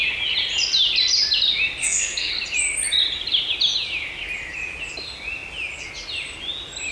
Soundscapes > Nature
Subject : Field recording in the middle of the woods while I was emptying a SD card of my H2N recorder. Date YMD : 2025 04 18 16H52 Location : Gergueil France. Hardware : Macbook Air M2 Weather : Half half cloudy and clear sky. Processing : Trimmed and Normalized in Audacity. Probably some fade in/out.